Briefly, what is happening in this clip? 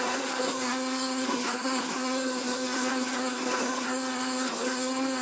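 Britânia kitchen blender motor running steadily at a constant speed, blending ice, fruit pieces and juice.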